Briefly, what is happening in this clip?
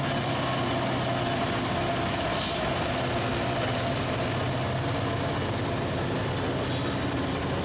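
Union Pacific freight train passing: hopper cars roll by with steady wheel-on-rail noise.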